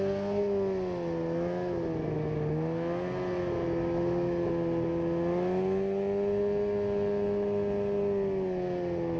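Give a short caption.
2001 Ski-Doo Summit 800's two-stroke twin engine running hard at high revs through powder, its pitch dipping and climbing back several times as the throttle is eased and reopened.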